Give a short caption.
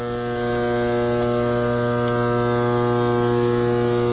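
A bank of electrical boxes humming from the mains: a steady, low electrical hum with a buzzy stack of overtones.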